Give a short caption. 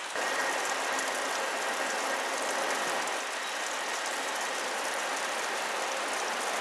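Water falling and splashing down a gorge wall into the creek: a steady, even hiss with no pauses.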